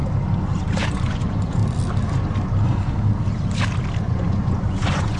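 A steady low rumble with a few brief splashy sounds from a hooked fish, a red emperor, fighting near the surface beside the boat. The clearest splash comes about three and a half seconds in.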